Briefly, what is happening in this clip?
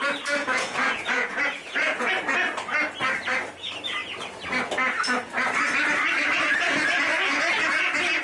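A flock of young khaki Campbell ducks quacking.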